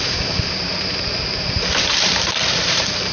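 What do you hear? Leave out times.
Whitetail buck thrashing its antlers in sapling branches, a pre-rut marking behaviour: several spells of rustling leaves and snapping, cracking twigs, separated by short pauses.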